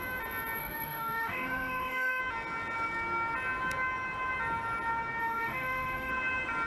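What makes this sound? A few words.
siren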